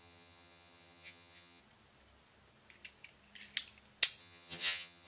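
Plastic clicks and snaps of a finger-pricking lancing device being opened and its used lancet taken out. There is a cluster of short, sharp clicks in the second half, loudest about three and a half seconds in.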